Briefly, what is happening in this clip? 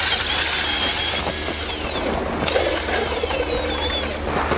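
Hovercraft engine and propeller running with a high whine.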